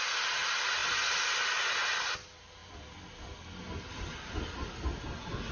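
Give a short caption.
Shay geared steam locomotive.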